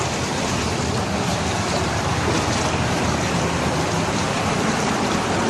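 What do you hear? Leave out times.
Steady rush and slosh of shallow floodwater across a street.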